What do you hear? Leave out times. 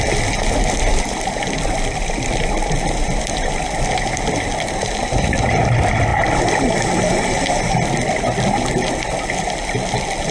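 Heard underwater: a scuba diver's exhaled bubbles from a regulator, coming in gushing surges.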